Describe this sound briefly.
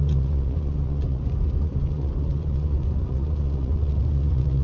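Car driving on a wet road, heard from inside the cabin: a steady low engine and road rumble with tyre noise.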